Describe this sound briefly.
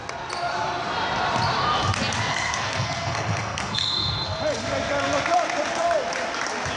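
Basketball game in a gym: a ball bouncing on the hardwood court amid shouting and cheering from spectators and players, echoing in the hall.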